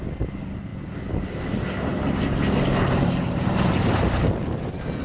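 Douglas DC-3 Dakota's twin radial piston engines and propellers droning as it flies past. The drone grows louder to a peak about three to four seconds in, then eases off slightly.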